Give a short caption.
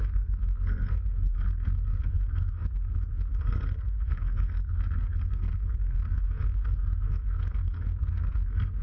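Jabiru light aircraft engine running steadily on the ground, propeller turning, with a heavy low rumble from the propeller wash buffeting the microphone.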